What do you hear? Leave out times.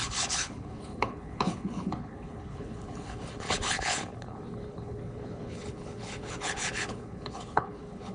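Kitchen knife slicing and dicing sausage on a wooden cutting board: scraping strokes as the blade draws through.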